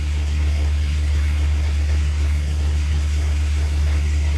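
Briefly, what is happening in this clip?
Diesel engine of a stationary passenger train idling steadily, a deep unchanging drone with a faint higher hum above it.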